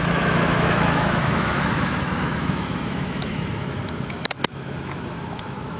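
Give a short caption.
Motorbikes passing on a road.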